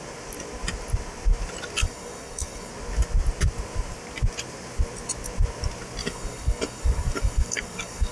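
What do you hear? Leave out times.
Small screws being handled and driven with a screwdriver into a landline phone's plastic housing: irregular small clicks, metallic rattles and low knocks.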